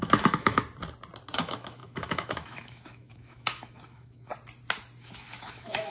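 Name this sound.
stirring spoon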